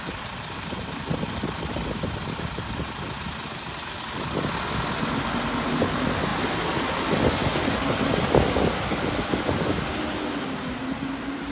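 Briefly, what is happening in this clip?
Diesel railcar pulling out past the platform.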